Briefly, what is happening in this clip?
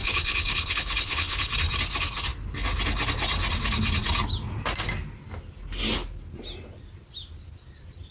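Rapid back-and-forth rubbing on the steel blade of an old chisel, to bring up its worn maker's stamp.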